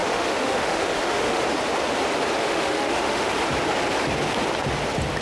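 Stream water rushing steadily, with a few faint low knocks in the second half as the sound starts to fade.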